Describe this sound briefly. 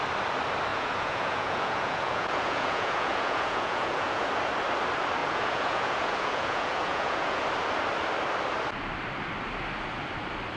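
Steady rushing roar of a cascading mountain waterfall.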